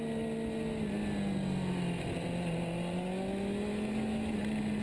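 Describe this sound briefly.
2011 Suzuki GSX-R600's inline-four engine running at steady mid revs. Its pitch rises and falls slowly several times as the throttle is rolled off and on through a run of corners, over a steady rush of wind and road noise.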